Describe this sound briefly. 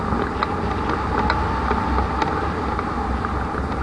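Airflow rushing past a hang glider in flight and buffeting the microphone, with a steady mid-pitched hum and scattered light ticks.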